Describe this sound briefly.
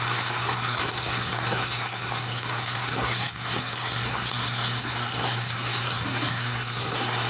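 Chicken pieces deep-frying in a pot of hot oil: a steady sizzle flecked with many small pops and crackles, over a steady low hum.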